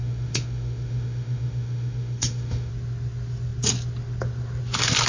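Small pieces of jewelry handled by hand: a few single light clicks, then a short rustling clatter about four and a half seconds in, over a low steady hum.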